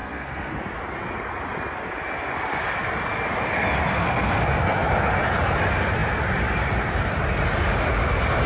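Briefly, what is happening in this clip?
Boeing 787-10 airliner on final approach passing low overhead.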